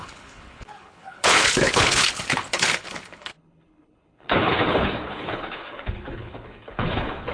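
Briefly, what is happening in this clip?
A plastic Lasko box fan being smashed with a metal pole: plastic cracking and breaking in clusters of blows.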